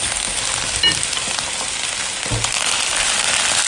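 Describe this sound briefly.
Eggs frying with spinach and green onions in a nonstick pan.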